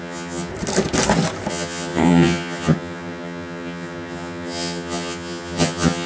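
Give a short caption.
A knife cutting the packing tape on a cardboard shipping box and the box being opened: scattered scrapes, rustling and knocks of cardboard and packing material being handled.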